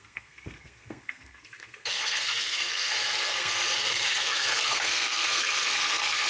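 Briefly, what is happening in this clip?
Meat pieces deep-frying in a pot of hot oil.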